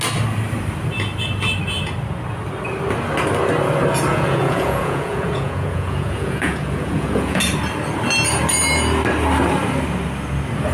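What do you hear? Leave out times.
Steel hand tools and a Yamaha Mio scooter wheel rim being handled on a concrete floor: scattered knocks and clicks.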